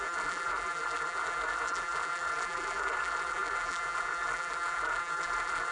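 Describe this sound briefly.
Steady electrical mains hum made up of several fixed tones, interference picked up in the audio feed.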